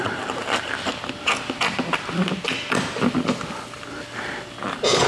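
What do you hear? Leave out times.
Wet paint protection film being pulled up off a painted bumper and handled by fingers: faint scattered clicks and crinkles of the plastic sheet.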